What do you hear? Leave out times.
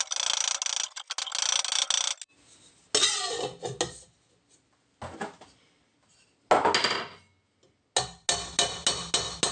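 Hammer strikes on the welded sheet-metal cones of a two-stroke expansion chamber.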